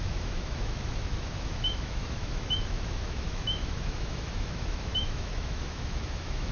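Steady low rumble and hiss of outdoor background noise, with four short high peeps about a second apart in the middle.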